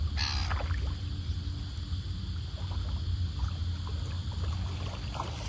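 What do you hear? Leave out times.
Boat motor running steadily across the water, a low rumble.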